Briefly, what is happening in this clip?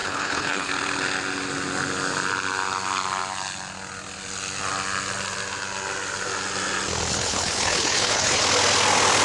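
MD 500 five-bladed light helicopter with its single turboshaft engine, in a run of short clips.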